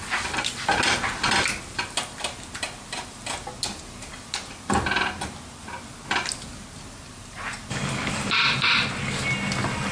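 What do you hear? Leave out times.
Kitchen work sounds: scattered knocks and clatters of a spatula and cookware on a skillet and stovetop.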